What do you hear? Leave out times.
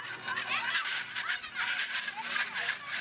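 A long-handled tool scraping over a rough, flaking plastered wall in many quick rasping strokes, as old paint is worked off or fresh paint is put on during repainting.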